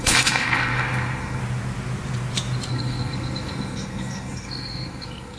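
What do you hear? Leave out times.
A single .22 LR shot from a Bergara B14R rifle firing a CCI Standard Velocity round.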